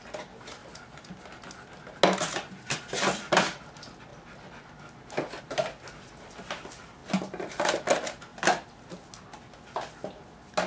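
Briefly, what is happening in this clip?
A puppy's metal food bowl clattering and scraping on a tile floor as the puppy noses and licks it around, in irregular spells of clatter with short pauses.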